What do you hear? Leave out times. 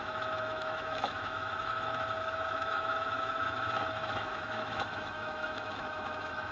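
1959 John Deere 95 combine running steadily while harvesting wheat: a constant mechanical hum with a steady whine over it.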